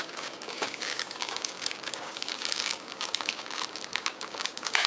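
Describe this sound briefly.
Clear plastic wrap and a plastic bag crinkling and rustling as they are handled.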